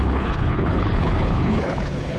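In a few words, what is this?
motorcycle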